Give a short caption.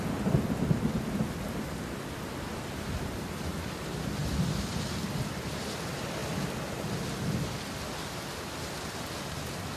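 Steady rain with low rolls of thunder swelling up several times.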